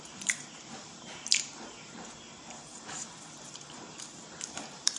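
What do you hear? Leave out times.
Close-up mouth sounds of someone chewing soft banana cake.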